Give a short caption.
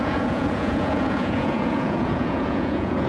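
Fighter jets flying an aerobatic display overhead: a loud, continuous jet-engine roar that swells and eases as they pass.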